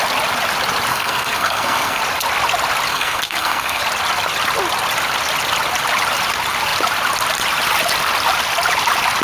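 Shallow creek babbling and trickling over stones, a steady rushing. A few sharp clicks or knocks break through, the loudest about three seconds in and a cluster near the end.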